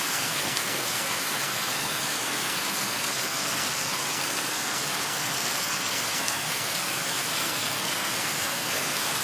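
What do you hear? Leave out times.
Water falling in many thin streams and drips down a mossy rock face, a curtain-like waterfall splashing steadily with an even, hissing spatter.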